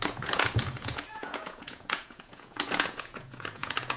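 A sharp knock as a metal measuring cup is set down, then scattered clicks, taps and crinkling from handling the kitchen utensils and the plastic bag of baking soda.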